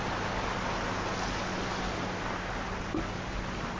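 Sea waves rushing in a steady wash of surf noise, slowly fading, with one short knock about three seconds in.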